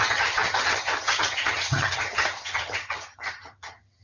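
Audience applauding, the clapping thinning out and stopping about three and a half seconds in, with a small knock near the end.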